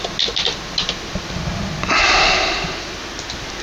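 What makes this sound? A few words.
mouse click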